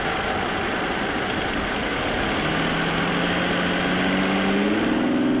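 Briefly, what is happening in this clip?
Vauxhall Omega's 3.2-litre 24-valve V6, heard from the engine bay beside a K&N air filter.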